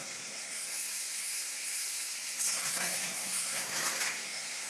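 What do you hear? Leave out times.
5-gallon water barrel filling machine running.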